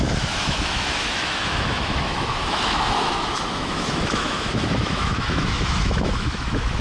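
Small waves washing onto a sandy beach, with wind buffeting the microphone as a steady low rumble.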